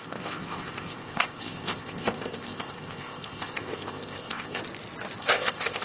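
Rain falling steadily, with scattered sharp ticks of drops striking nearby surfaces and one louder tick about five and a half seconds in.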